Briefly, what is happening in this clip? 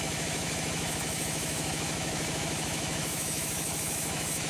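Large band sawmill running, its blade cutting lengthwise through a teak log.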